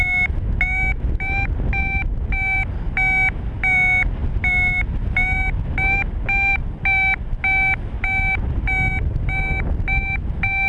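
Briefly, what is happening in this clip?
Wind rushing over the microphone in flight.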